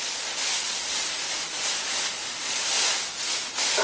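Thin plastic grocery bag rustling and crinkling as a bunch of celery is pulled out of it.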